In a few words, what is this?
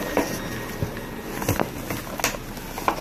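taps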